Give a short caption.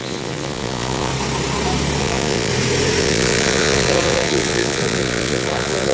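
A motor vehicle's engine running nearby on a street.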